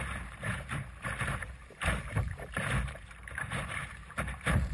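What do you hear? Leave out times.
Water rushing and splashing along the hull of a Sunfish sailing dinghy under way, surging unevenly with the chop. A low rumble of wind on the microphone runs under it.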